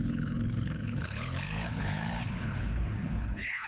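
Kawasaki KFX 700 V-Force quad's V-twin engine running under throttle in sand inside a concrete cooling tower, its pitch dipping and rising as the revs change after about a second.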